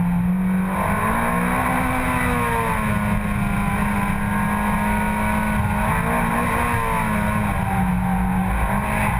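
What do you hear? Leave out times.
Mitsubishi Lancer Evolution X's turbocharged four-cylinder engine driven hard through an autocross course, its pitch rising and dipping again and again as the throttle goes on and off between cones.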